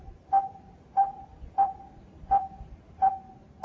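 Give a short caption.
Coppersmith barbet's breeding call.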